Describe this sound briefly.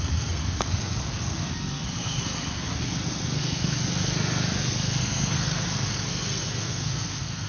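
Steady low outdoor rumble with a light hiss over it.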